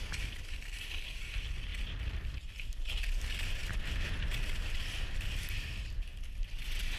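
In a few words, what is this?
skis on snow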